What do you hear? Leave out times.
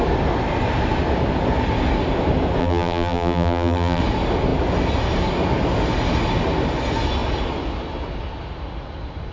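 SBB double-deck passenger train passing close by at speed: a loud, steady rush of wheels on rails and moving air that cuts in abruptly.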